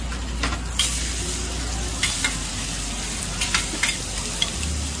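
Hoi tod batter of egg and fresh green mussels sizzling in oil on a large flat griddle. Metal spatulas scrape and clink against the pan several times, over a low steady hum.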